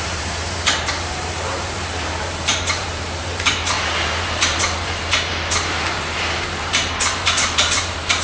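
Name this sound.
tire inflation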